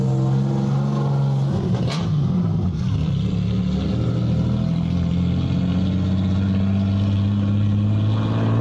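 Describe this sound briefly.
Loud engines of 4x4 vehicles running at steady high revs close by.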